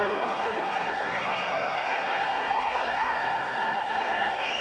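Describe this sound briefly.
Boxing arena crowd chattering and calling out, many voices overlapping in a steady hubbub with no single clear speaker.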